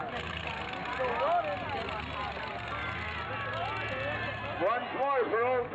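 Demolition derby cars' engines running as a steady low drone, with people's voices calling over them, louder near the end.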